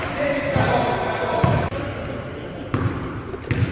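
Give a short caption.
Basketball bouncing on a hardwood gym floor, with players' voices calling out across the court, echoing in a large hall.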